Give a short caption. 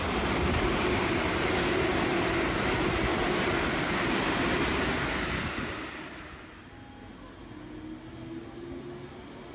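A train running past a station platform.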